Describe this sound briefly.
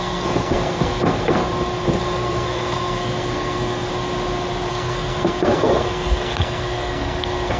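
Scattered knocks and clinks of a diesel fuel filter being taken apart and handled over a drain pan.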